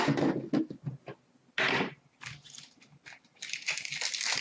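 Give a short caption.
Trading card packs and boxes being handled: scattered clicks, taps and rustles of cardboard and packaging.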